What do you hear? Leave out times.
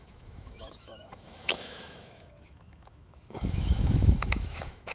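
Cordless drill with a hole saw cutting through the plastic wall of an irrigation valve box.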